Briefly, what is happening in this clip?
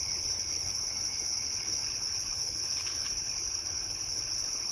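Steady, high-pitched chorus of crickets trilling in the woods at night.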